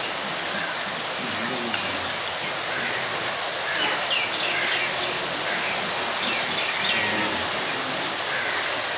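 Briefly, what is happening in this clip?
Steady rush of a shallow river running over a stony bed and riffles, with a few faint chirps now and then.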